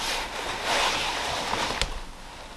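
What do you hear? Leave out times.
Fabric rustling and handling noise from a padded coat and a fleece tote bag being moved, coming as a series of swishes, with a few light clicks.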